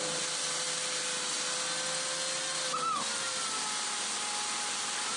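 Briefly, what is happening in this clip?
Concrete delivery truck's engine and machinery running steadily while wet concrete discharges down the chute onto the slab.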